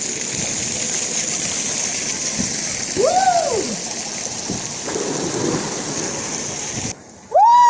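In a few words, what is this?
water splashing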